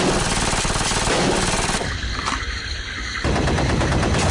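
Automatic gunfire in long, rapid bursts. It thins briefly around the middle and comes heavier again near the end.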